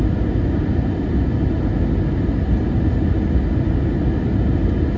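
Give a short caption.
Cabin noise of an Airbus A321-200 on approach, heard inside the cabin from a seat over the wing: a steady low rumble of the engines and air rushing past the airframe, unchanging throughout.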